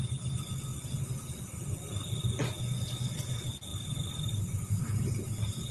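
A thin, high insect trill that comes and goes in long stretches, over a steady low rumble, with one sharp click about two and a half seconds in.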